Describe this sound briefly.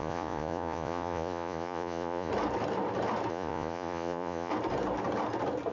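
Baby Lock Sashiko sewing machine running steadily as it sews long, closely spaced running stitches, a dense even run of needle strokes.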